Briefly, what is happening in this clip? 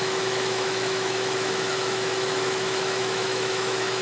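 Vacuum cleaner running steadily, a constant rushing noise with a steady whine, drawing up dust as the condenser coil is brushed.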